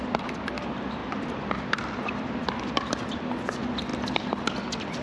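Pickleball paddles hitting a plastic ball: a string of sharp pops at irregular intervals, some loud and some faint, over a steady low hum.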